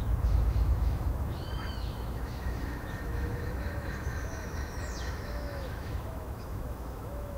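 Birds calling over a low steady rumble of forest ambience: a run of about five short, low hooting notes in the second half, with a few thin high whistles and one quick falling whistle.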